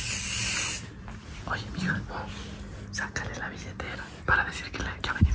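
Aerosol can of coloured hair spray hissing steadily as it is sprayed onto hair, cutting off about half a second in. A sharp thump sounds near the end.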